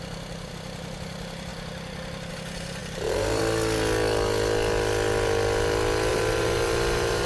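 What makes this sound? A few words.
moped engine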